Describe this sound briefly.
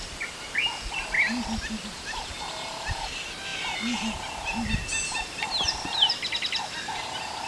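Several birds calling in the bush.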